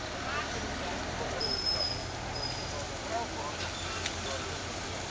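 Outdoor fair crowd ambience: a din of scattered voices over a steady low vehicle rumble, with two brief high thin tones about one and a half and two and a half seconds in.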